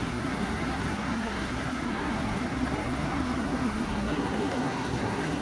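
Steady running noise of jet aircraft on the airport ramp: an even rushing drone with a constant low hum and a faint high whine, unchanging throughout.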